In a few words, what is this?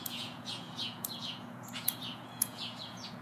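sparrow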